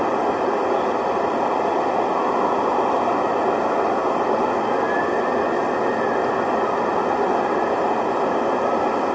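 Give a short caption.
Steady outdoor street din.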